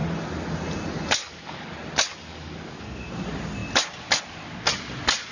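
Pneumatic nail gun firing nails into a wooden pallet: seven sharp shots at uneven intervals, the first about one and a half seconds in, three of them in quick succession near the end.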